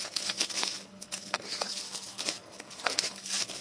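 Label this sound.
bubble wrap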